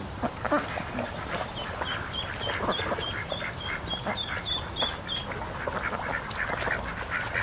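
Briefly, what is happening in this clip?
Ducks and geese calling.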